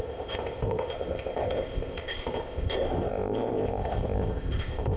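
Sharp metallic clinks and ticks from a sailboat's stainless deck hardware and rigging, scattered through with a few ringing briefly, over a steady low rumble of wind on the microphone.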